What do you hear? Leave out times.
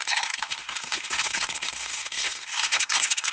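Steel rock and roll bed seat frame clicking and rattling, with a few short squeaks, as the bed is folded up into a bench seat.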